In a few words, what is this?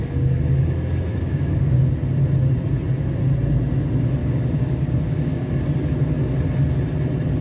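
rumble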